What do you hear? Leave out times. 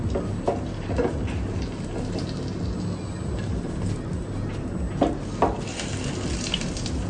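Hot oil sizzling in a frying pan as leaf-wrapped lentil paturi shallow-fry.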